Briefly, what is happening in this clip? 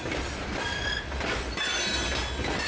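Freight train cars rolling past close by, with a steady clatter of wheels over the rails and short high wheel squeals coming and going.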